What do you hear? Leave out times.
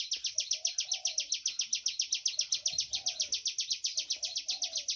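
Plain prinia (ciblek sawah) singing: a rapid, continuous, high-pitched run of repeated notes, broken by brief pauses a few times.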